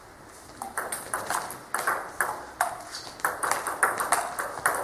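Table tennis rally: the ball clicking in quick succession off the bats and the table, several ticks a second, starting about a second in.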